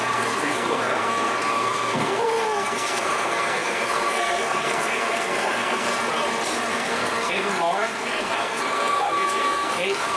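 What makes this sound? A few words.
lift motor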